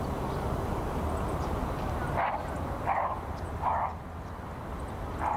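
Four short animal calls or barks, spaced unevenly over a few seconds, over a steady low rumble.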